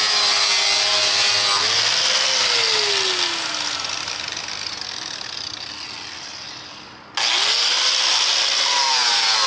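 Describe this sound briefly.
Angle grinder fitted with a Norton Rapid Strip abrasive wheel, scouring rust off a cast iron lathe faceplate: a steady motor whine over a harsh grinding hiss, the pitch dipping as the wheel is pressed into the iron.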